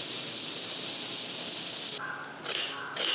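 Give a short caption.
A long metal ladle scraping and stirring inside an aluminium pressure cooker.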